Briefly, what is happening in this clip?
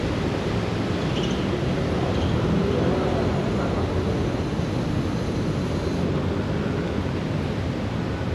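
Steady city street ambience: a continuous wash of road traffic noise.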